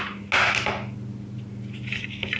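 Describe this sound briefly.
Kitchen handling noises around a baking tray lined with baking paper: two brief brushing swishes.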